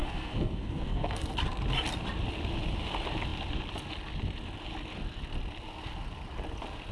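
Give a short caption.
Mountain bike descending a rough dirt trail: steady wind noise on the microphone, tyre noise and irregular rattles and knocks from the bike over the bumps.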